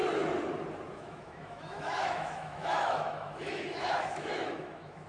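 Huge stadium football crowd shouting in unison: one long shout near the start, then three shorter shouts about a second apart.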